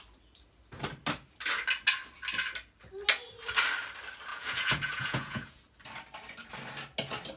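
Plastic toy dishes and plates clattering and knocking in a string of irregular sharp clicks as a child handles them at a toy kitchen.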